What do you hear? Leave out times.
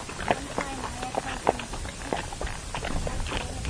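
Hooves of a Tennessee Walking Horse on a dirt trail: an irregular run of soft thuds and clicks as the horse moves along under the rider.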